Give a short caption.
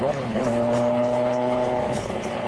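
Suzuki GSX-R sport-bike engine heard from the rider's seat.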